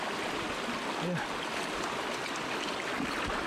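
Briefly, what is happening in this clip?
Shallow mountain trout creek rushing over rocks: a steady hiss of flowing water.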